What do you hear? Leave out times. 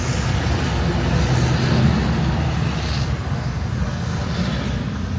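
Road traffic with semi-trucks driving past: steady engine and tyre noise.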